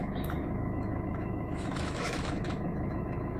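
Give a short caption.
Suzuki car engine heard from inside the cabin, running steadily at low revs as the car pulls away slowly in first gear with the clutch being let out.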